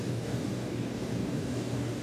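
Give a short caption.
Steady, loud engine drone of an aircraft heard inside its cabin in flight, a constant low hum with no change in pitch.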